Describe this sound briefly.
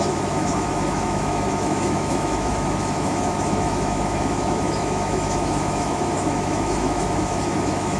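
Steady machine hum with a few held tones over an even hiss, unchanging throughout.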